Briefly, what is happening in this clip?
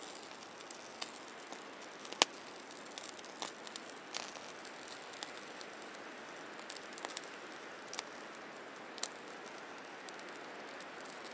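Wood campfire crackling with scattered sharp pops, over a steady hiss of wet snow falling on the tarp and woods.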